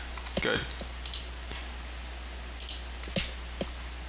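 A few short, sharp clicks of a computer mouse, the loudest a little after three seconds in, over a steady low hum.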